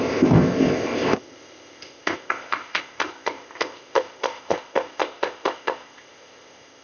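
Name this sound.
hammer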